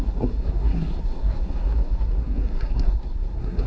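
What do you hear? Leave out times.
Jeep driving on a rough unpaved road: a steady low rumble of engine and tyres, with scattered short clicks and knocks from stones and rattles.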